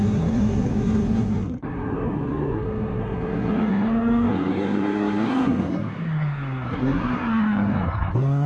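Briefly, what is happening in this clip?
1993 Dodge Viper's 8.0-litre V10 running through a Magnaflow exhaust, its revs climbing and falling again and again.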